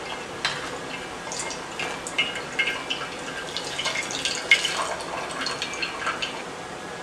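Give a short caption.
Maple syrup pouring from an upturned plastic bottle onto slices of campagne bread: many small wet, sticky clicks and drips.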